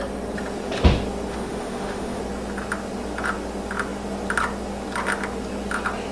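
Small clicks and scraping ticks, about two a second, as a 0.041-inch drill bit in a hand-turned pin vise is worked into a carburetor main jet to enlarge it, with one sharper knock about half a second in.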